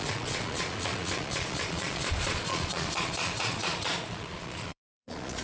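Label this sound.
knife chopping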